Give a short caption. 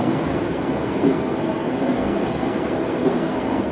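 Odakyu Line electric commuter train passing close by over the level crossing, with a steady rumble of wheels on rail.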